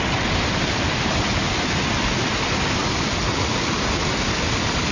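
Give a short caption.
Waterfall pouring down onto rocks: a steady, loud rush of falling water.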